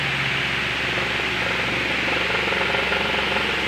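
Steady hiss with a faint low hum and no speech: background noise of a recording.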